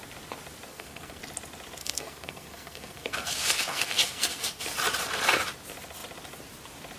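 Paper napkin rustling and crinkling for about two and a half seconds, starting a little before the middle, as greasy fingers are wiped on it.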